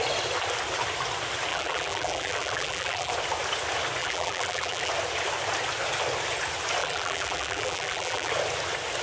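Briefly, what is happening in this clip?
Steady, faint hiss of running water, even throughout.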